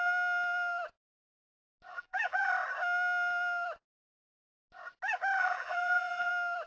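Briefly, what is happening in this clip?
Rooster crowing.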